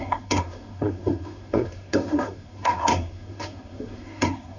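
Steel spoon stirring thick vegetable bhaji in an aluminium kadai, knocking and scraping against the pan in an irregular string of clicks, about two or three a second, a few of them ringing.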